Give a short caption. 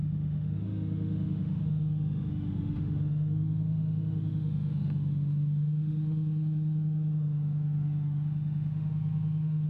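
Classic car engines running, loud and close.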